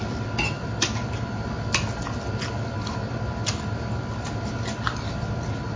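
A person eating close to the microphone: a few sharp clicks of mouth and fork, irregularly spaced about a second apart, over a low steady hum.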